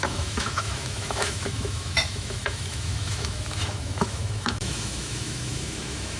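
Chicken pieces sizzling in a frying pan as a wooden spatula stirs them, with scattered scrapes and knocks of the spatula against the pan; the sharpest knock comes about four and a half seconds in.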